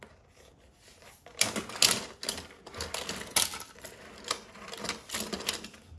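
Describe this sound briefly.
Diecast toy cars rolling on a wooden tabletop and clacking against one another in a long run of irregular clicks and knocks.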